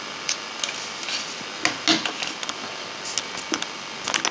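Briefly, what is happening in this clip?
Handling noise: irregular clicks and knocks as the filming camera is moved about and bumped, over a faint steady hiss. The knocks come in small clusters.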